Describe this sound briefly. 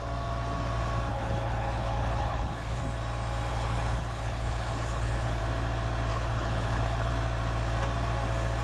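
Walking excavator's diesel engine running steadily while it digs, with hydraulic whine as the boom and bucket move and a few brief clunks.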